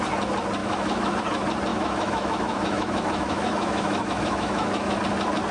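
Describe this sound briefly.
A small engine running steadily, with a fast, even pulsing beat and a constant hum.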